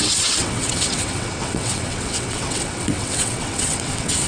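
Alcohol ink applicator, a felt pad on a wooden block, being pressed and dabbed along the edge of a foil-covered card tag: a short scratchy rub near the start, then faint, scattered soft taps.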